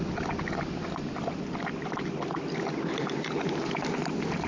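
A dog drinking water, lapping with a quick, irregular run of wet clicks.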